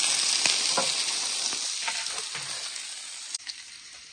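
Cross-cut beef short ribs and sausages sizzling on a grill over hot charcoal, with a few scattered pops. The sizzle slowly fades and stops suddenly about three and a half seconds in.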